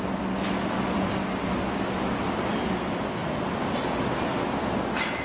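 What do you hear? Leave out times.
Honda GL1500 Gold Wing's flat-six engine idling steadily.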